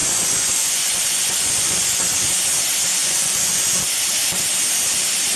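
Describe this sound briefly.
Angle grinder running with a stainless steel knife blade held against its disc, grinding with a steady loud hiss over the motor's hum.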